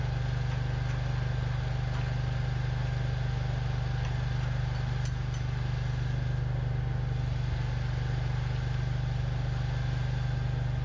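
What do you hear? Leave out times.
An engine idling steadily with a constant low hum, with a few faint clicks over it.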